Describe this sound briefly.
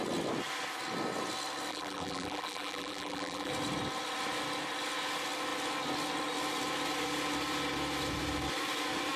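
Shantui crawler bulldozer's diesel engine running steadily under load as it pushes a blade-full of dirt and rocks.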